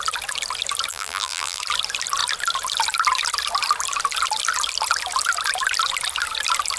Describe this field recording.
The Loire river is a well known place, considering that there's a lot of touristical places : old castles, the beautiful weather and the overall beauty of its natural sites. This makes a good presage for a soundscape. However this recording was difficult to achieve. Indeed, on the Tours city outskirts, Loire river is extremely quiet, it's a lake without waves. In addition, important roads border the banks. Because of the cars, to record near an island is almost mandatory. Luckily, I was able to find the perfect place in Saint-Genouph village : beautiful, calm and representative of the river. La Loire est un fleuve très connu du grand public, étant donné les symboles qu'il véhicule : la présence des châteaux, le beau temps, la beauté générale de ses sites naturels. Cela fait de jolis atouts en vue de la constitution d'un paysage sonore. Pourtant cet enregistrement s'est avéré difficile à réaliser. En effet aux abords de Tours, la Loire est extrêmement calme.